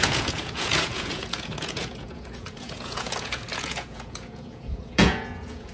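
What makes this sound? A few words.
parchment paper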